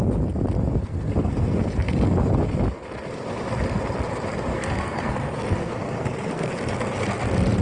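Skateboard wheels rolling over a concrete path: a steady low rolling noise with wind buffeting the microphone. It drops briefly a little over a third of the way in, then builds again.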